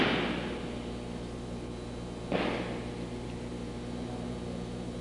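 Aikido breakfalls: the thrown partner's body hitting the mat, a sharp loud impact that trails off in the hall's echo, then a second, softer impact about two and a half seconds later.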